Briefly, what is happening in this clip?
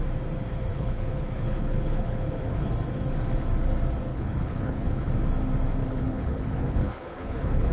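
MTR M-Train (Island Line EMU) running in the tunnel: a steady low rumble of wheels and running gear.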